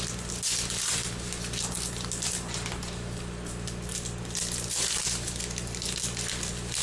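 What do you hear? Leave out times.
Trading card pack wrappers being torn open and crinkled, in short irregular bursts of crackling, over a steady low hum.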